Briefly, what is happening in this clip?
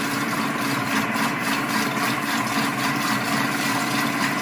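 Thermomix TM6 running at speed 4.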